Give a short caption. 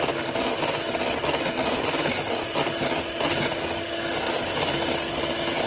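Electric hand mixer whisking beaten eggs in a glass bowl: a steady motor whine over the churning, splashing beaters, with occasional clicks of the beaters against the bowl.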